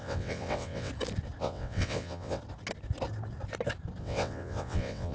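Irregular clicks and knocks of a long-handled wrench and socket being worked on a semi truck's front-wheel lug nuts, several a second.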